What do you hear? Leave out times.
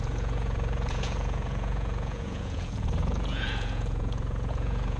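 Steady engine drone of the electrofishing boat's onboard generator, which powers the shocking booms.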